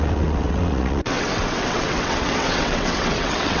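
Toyota passenger van on the move, heard from inside the cabin: a steady low engine drone, which about a second in abruptly gives way to a steady rushing of road and wind noise.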